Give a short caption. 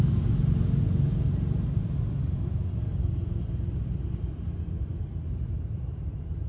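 A motor vehicle passing.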